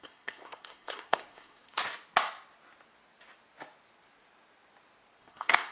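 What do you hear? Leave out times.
Stiff plastic blister packaging of a diecast toy car being pried and torn open from its cardboard backing: irregular crackles, rustles and sharp snaps of plastic, a few of them much louder than the rest.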